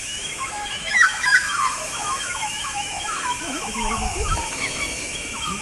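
Birds calling and chattering faintly, many short chirps and warbles scattered throughout.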